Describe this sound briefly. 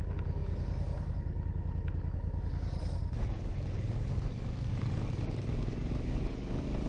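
Honda Africa Twin's parallel-twin engine running at road speed, with wind noise.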